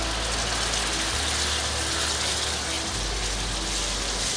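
Hot caramel sizzling in a steady hiss as cold whipping cream is poured into it and stirred with a silicone spatula.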